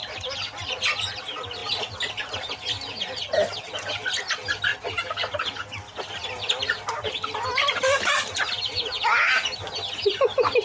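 A flock of chickens clucking and calling on and off, many short calls overlapping. A brief louder noise stands out about eight seconds in, with another just after.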